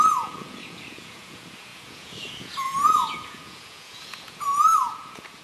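Male Asian koel calling: three short 'ko-el' calls about two seconds apart, each note rising slightly and then falling away sharply.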